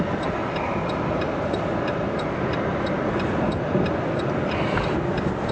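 Steady noise inside a car in the rain, with the windshield wipers sweeping across the glass and faint ticks over a constant rush.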